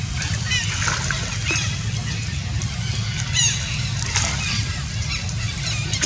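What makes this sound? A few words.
monkey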